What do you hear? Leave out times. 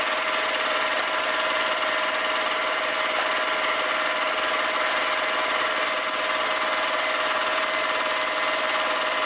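Belt-driven two-cylinder piston air compressor pump, turned at about 1150 rpm by a 1.5 kW three-phase electric motor, running steadily as it pumps up its tank.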